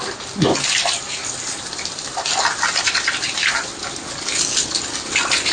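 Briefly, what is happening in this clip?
Water from a garden hose spraying onto a car and splashing on wet concrete: an irregular hiss of spray and splashes that swells and fades as the hose is moved.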